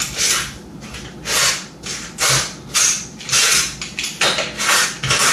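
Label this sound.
utility knife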